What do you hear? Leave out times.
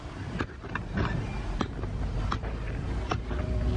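Small hand hoe chopping into dry, hard-packed soil to dig a hole.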